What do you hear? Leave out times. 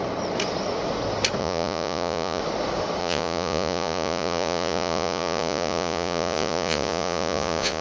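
Cruiser's inboard engine running steadily at low revs as the boat creeps forward.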